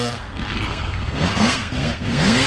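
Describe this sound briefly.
Several youth dirt bike engines revving and passing one after another, their pitch rising and falling again and again, with voices mixed in.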